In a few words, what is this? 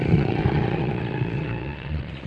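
motor vehicle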